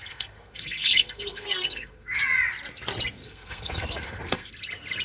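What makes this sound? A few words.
pigeon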